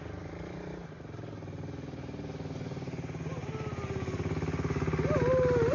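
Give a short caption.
KTM Duke 390 motorcycle's single-cylinder engine running as the bike rides off.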